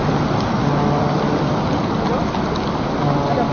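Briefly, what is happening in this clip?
Steady city road traffic: buses and cars passing on a wet road.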